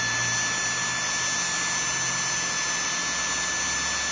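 A 775-size brushed 12 V DC motor running unloaded on a bench power supply: a steady electric whine and hum. Its low hum drops lower in pitch about halfway through.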